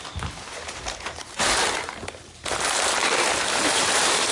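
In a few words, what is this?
candy wrappers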